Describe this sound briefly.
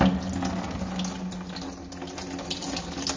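Water running in a bathroom sink whose drain is clogged.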